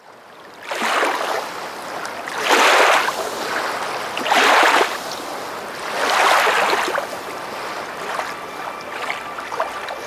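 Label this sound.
waves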